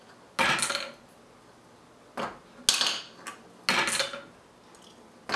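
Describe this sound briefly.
Glass marbles running through a wooden gravity marble toy: the counterweighted tipping arm swings and marbles clack on wood and clink into a wooden bowl.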